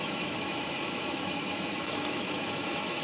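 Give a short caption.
Water sizzling on a very hot cast-iron griddle: short crackling bursts over a faint steady hiss.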